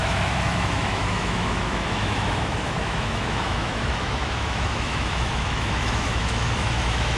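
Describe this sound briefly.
Steady roadside highway traffic noise: a constant rumble of passing vehicles.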